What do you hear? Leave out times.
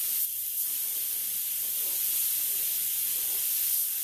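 Neiko 31207A HVLP mini gravity-feed spray gun hissing steadily as it sprays clear coat from its 1 mm tip.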